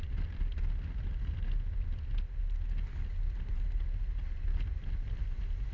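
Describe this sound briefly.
Motorcycle running along at road speed, with wind buffeting the on-board camera's microphone.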